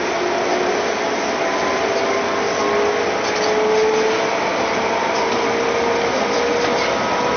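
Traction motors and gears of a JR Central 211 series 5000 electric train whining in several tones that climb slowly in pitch as the train gathers speed, heard from the driver's cab over steady running noise, with scattered faint clicks of the wheels.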